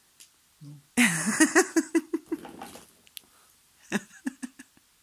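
A person laughing in a quick run of short 'ha-ha' pulses, then laughing again briefly near the end.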